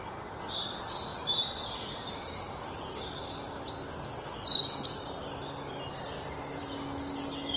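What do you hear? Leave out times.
Songbird singing: three loud spells of rapid, high repeated notes.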